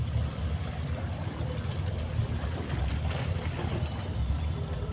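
Small waves lapping and trickling against shoreline rocks over a steady low rumble.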